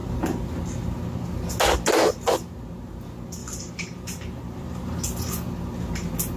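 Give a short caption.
Plastic knocks and clatter from handling a plastic tub enclosure, its lid and a small water dish.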